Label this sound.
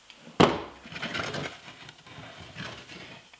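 nail gun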